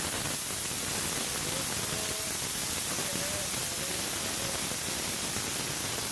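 Pressure cooker whistling under full pressure: a loud, steady hiss of steam venting past the whistle weight, with a faint wavering tone in it.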